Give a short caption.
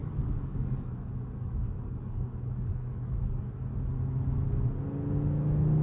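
2022 Audi RS 3's 2.5-litre turbocharged inline five-cylinder, fitted with the RS sport exhaust, heard from inside the cabin while driving.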